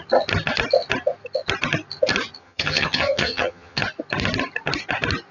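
Whiteboard being wiped clean with a hand-held duster: runs of quick rubbing strokes that come through as sharp clicks and knocks, with short pauses between the runs.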